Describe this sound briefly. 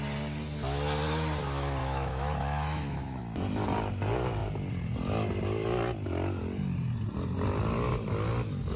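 Motorcycle engines revving hard, their pitch repeatedly rising and falling as the throttle is blipped during wheelspins in loose dirt. The sound changes abruptly several times as one bike gives way to another.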